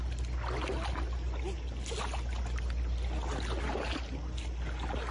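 River water sloshing and splashing around the legs of men wading and working a fishing net in the shallows, over a steady low rumble.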